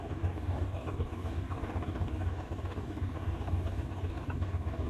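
A truck engine running steadily at low speed, a continuous low rumble.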